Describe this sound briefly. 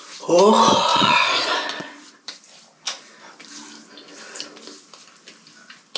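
Hands rubbing and patting aftershave lotion into a freshly shaved face, with soft skin rubbing and light pats.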